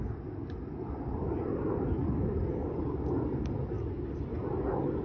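Steady low rumble of the Red Arrows' BAE Hawk jet trainers flying overhead in formation, heard from the ground.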